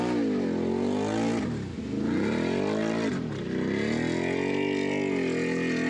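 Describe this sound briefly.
Can-Am Renegade 1000 XMR ATV's V-twin engine, fitted with a loud aftermarket SLG exhaust, revving up and dropping back again and again under hard throttle as it plows through deep muddy water, with the water splashing.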